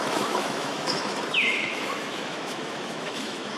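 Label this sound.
animal call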